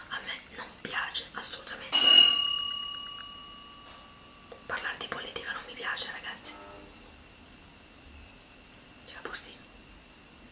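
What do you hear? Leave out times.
A woman whispering continuously.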